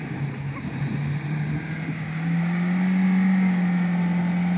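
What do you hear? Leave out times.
Lada Niva engine revving hard under load in repeated surges, the pitch rising and falling again and again as the car pushes through a muddy stream and climbs the bank.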